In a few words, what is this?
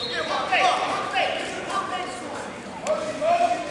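whistle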